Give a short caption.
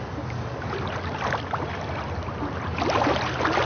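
Swimming-pool water splashing and lapping.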